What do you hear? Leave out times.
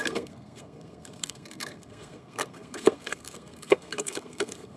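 A plastic toy excavator bucket scraping and scooping sand and tipping it into a plastic toy dump truck's bed.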